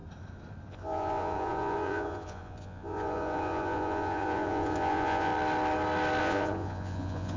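CSX freight locomotive's multi-note air horn sounding two blasts, a short one about half a second in, then a long one of nearly four seconds.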